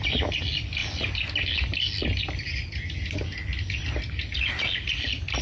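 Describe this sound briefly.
Small birds chirping continuously, with scattered snaps and rustles of twigs and leaves as someone pushes through dense brush.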